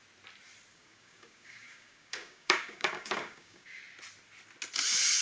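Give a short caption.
Cordless drill with a number 2 Phillips bit running in two short bursts, backing screws out of the top of the metal basket support bars. A few sharp clicks and knocks come between the two bursts.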